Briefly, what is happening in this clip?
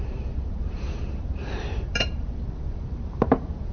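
Chopsticks and spoons clinking and tapping against ceramic bowls and plates as people eat.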